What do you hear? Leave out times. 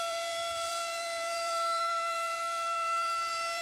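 Federal Signal 2001 DC rotating outdoor warning siren sounding a steady, unchanging tone at full pitch. Its loudness swells and dips slightly as the horn turns toward and away.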